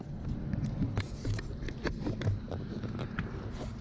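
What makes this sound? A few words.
car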